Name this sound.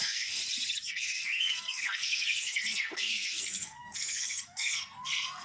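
monkeys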